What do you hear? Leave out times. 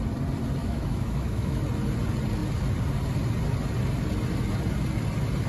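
A car's V6 engine pulls hard under full throttle, heard from inside the cabin over heavy road and tyre rumble. It climbs in pitch and loudness.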